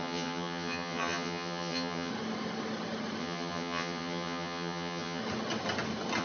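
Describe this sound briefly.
Carbon steel wok and wooden spoon clinking and knocking as oil and charred aromatics are tipped out into a bowl and the wok is set back down on the gas range's cast-iron grate: a dozen or so short, sharp knocks scattered over a steady low hiss.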